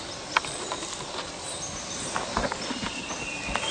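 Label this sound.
bird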